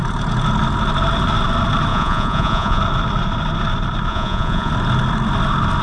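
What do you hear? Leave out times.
Savage Outback light aircraft's piston engine and propeller running steadily at low power while taxiing on grass.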